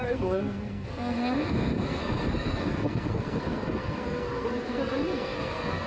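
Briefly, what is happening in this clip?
Street noise with a vehicle engine running steadily, under people talking nearby.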